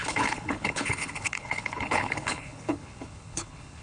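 Handling noise: a quick run of small clicks and light rattles, thinning out to a few scattered clicks after about two and a half seconds.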